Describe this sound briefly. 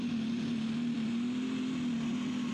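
International light limited super stock pulling tractor's engine running hard at a steady, high pitch under load as it drags the weight-transfer sled, the pitch wavering only slightly.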